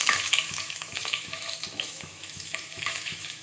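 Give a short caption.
Garlic cloves and kasuri methi (dried fenugreek leaves) sizzling and crackling in hot oil in a non-stick kadhai, stirred with a wooden spatula. This is the tempering step, frying until the garlic turns reddish.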